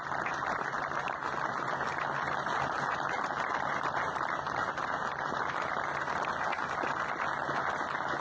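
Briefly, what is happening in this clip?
A crowd applauding: many people clapping at once, steady and dense throughout.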